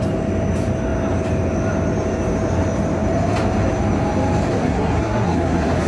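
Steady low rumble of urban background noise with a constant mid-pitched hum running through it and a few faint ticks.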